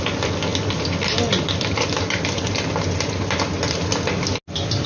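Breaded pork chop deep-frying in hot oil in a stainless steel pan: steady sizzling thick with small crackling pops. The sound drops out for a split second near the end.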